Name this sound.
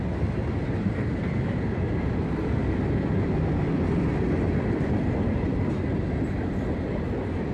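freight train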